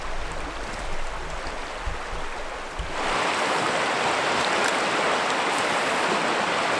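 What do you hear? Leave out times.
Rushing creek water, a steady hiss, with low rumbling and a few knocks.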